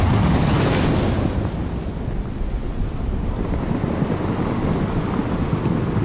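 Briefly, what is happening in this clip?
Sea waves on a shore: a steady wash of surf.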